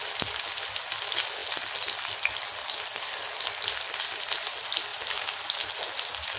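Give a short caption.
Besan-battered paneer pakoras deep-frying in hot oil in an iron kadhai: a steady sizzle full of small crackles and pops.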